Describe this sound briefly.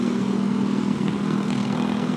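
Several riding lawn mower engines running at once, their pitches shifting as the mowers drive around the arena.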